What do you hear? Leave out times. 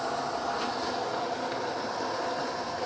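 Chopped garlic frying in oil in a steel wok, with a metal ladle scraping and clinking against the pan throughout.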